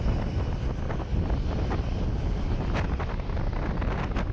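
Wind buffeting the microphone of a camera on a motorcycle moving at highway speed: a steady low rumble, with a few brief crackles between about three and four and a half seconds in.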